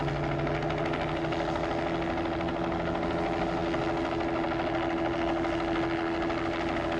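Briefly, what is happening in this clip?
Turbine helicopter hovering low and close overhead: a steady engine whine over the beat of the rotor.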